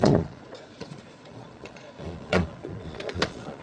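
A few short knocks and clunks as an outboard motor is lowered on its stern mount, the loudest about a quarter second in and another about two and a half seconds in, with a couple of light clicks near the end.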